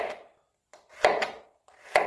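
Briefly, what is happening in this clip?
Chef's knife slicing garlic cloves on a plastic cutting board.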